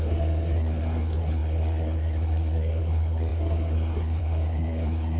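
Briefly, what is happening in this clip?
Race car engine running hard, heard loud from inside the stripped, roll-caged cabin at racing speed.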